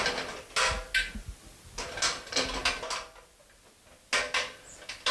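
Clicks and metallic clunks of over-centre toggle latches being unclipped and the turret section of a steel industrial coolant vacuum being handled and lifted off. A brief quiet lull comes near the middle.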